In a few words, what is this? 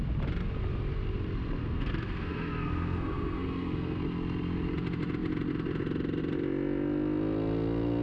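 scooter engine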